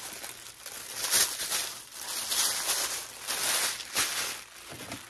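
Tissue paper rustling and crinkling in irregular bursts as it is handled and pressed down into a planter.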